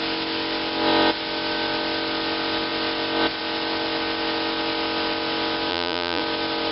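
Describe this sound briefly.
Steady hum with a hiss of compressed air from a gravity-feed paint spray gun in use on an air line.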